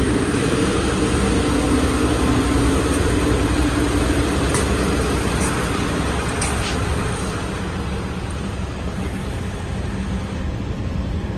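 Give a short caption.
2012 Kia Soul's 1.6-litre four-cylinder engine idling steadily.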